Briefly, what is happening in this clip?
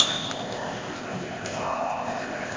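Badminton rally in a sports hall.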